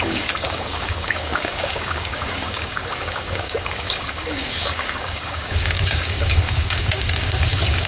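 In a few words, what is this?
machete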